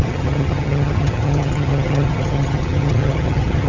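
Truck engine and road noise: a steady low rumble.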